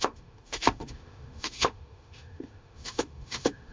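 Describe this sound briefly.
Large kitchen knife dicing an onion on a bamboo cutting board.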